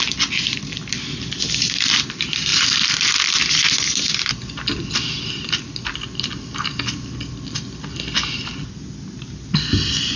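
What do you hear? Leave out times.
Brown paper wrapped around a tortilla wrap crinkling and tearing as it is handled and peeled back, in several bursts.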